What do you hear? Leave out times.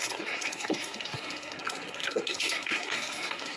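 Specialized Rockhopper mountain bike riding along a dirt trail: scattered, irregular clicks and rattles from the tyres on gravel and the bike jolting over bumps.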